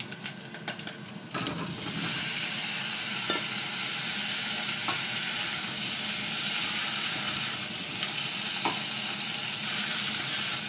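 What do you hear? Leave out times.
Sliced bratwurst frying with onion and garlic in margarine in a small pot: a steady sizzle.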